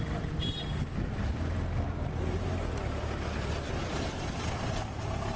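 Street traffic, with a heavy vehicle's engine running close by in a steady low hum. A brief high-pitched tone sounds just under a second in.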